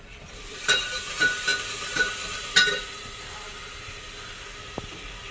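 Steady sizzling hiss from food cooking in a steel pot over a wood-fired clay stove. Steel utensils clink and scrape with short metallic rings between about a half and two and a half seconds in, with two sharper knocks.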